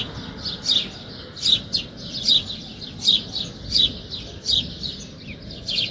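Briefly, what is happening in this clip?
Small birds chirping.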